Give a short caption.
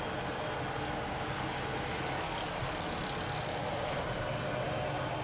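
Steady roadside traffic noise.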